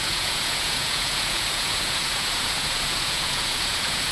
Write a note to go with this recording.
birds call, stream, Traffic sound